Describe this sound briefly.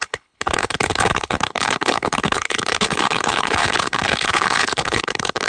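A 1000-cracker string of firecrackers going off: a few scattered bangs.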